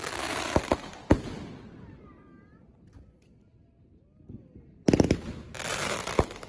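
Consumer aerial fireworks launching from the ground in two salvos about five and a half seconds apart. Each salvo is a quick string of launch pops, then a crackling hiss with a few sharp bangs, fading away.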